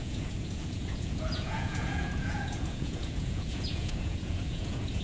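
A rooster crows once, about one and a half seconds in, over a steady outdoor hiss of rain-soaked surroundings. A few short, high chirps from small birds come now and then.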